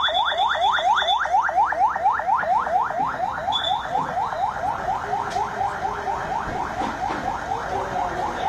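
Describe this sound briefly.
Police vehicle siren in fast yelp mode.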